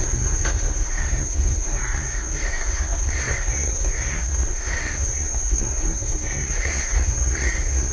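Crows cawing repeatedly, about one call a second, over a steady low rumble and a steady high-pitched whine.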